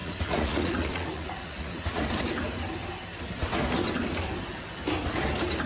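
Automatic lotion pump assembly machine running: a steady low hum under a burst of clattering and sharp clicks that repeats about every second and a half as the rotary table indexes and the stations work the pumps.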